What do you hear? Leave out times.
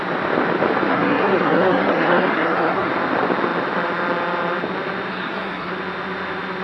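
DJI F550 hexacopter's six brushless motors and propellers buzzing in flight, heard through the camera mounted on the craft.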